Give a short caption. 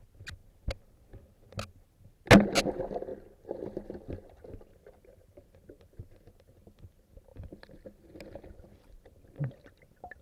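Muffled underwater sound of a river: a steady low rumble of moving water, with scattered sharp knocks and clicks.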